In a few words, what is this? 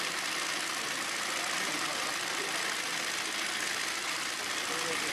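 sewing machine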